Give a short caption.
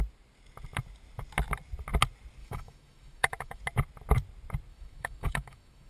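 Irregular clicks, knocks and rustles of paraglider lines and risers being gathered up by hand in dry grass and brush, picked up close by a helmet-mounted camera.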